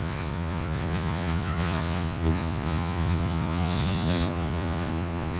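Small engine of a classic-car amusement ride running with a steady low rumble. There is a brief high squeal about three and a half seconds in.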